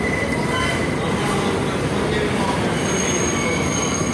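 Siemens-equipped R160B subway car running on the track, heard from inside the car: a steady rumble of wheels on rail with thin squealing tones that come and go, a high-pitched squeal holding through the last second and a half.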